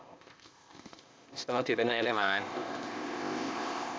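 Men's voices speaking Javanese in short phrases, with a few faint clicks about a second in and a steady background noise in the second half.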